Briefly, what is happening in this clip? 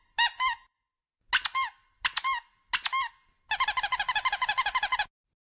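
A small white fluffy dog making short, high-pitched squeaks.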